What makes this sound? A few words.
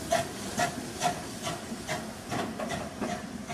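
steam locomotive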